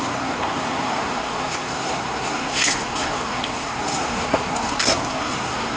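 Filament tape being pulled off the roll and wrapped tight around the end of a fiberglass sword core: faint handling and crinkling, with two short sharp crackles of the tape about two and a half and four and a half seconds in, the second the loudest.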